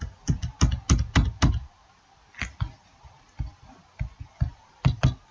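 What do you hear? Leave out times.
Keys being tapped on a computer keyboard.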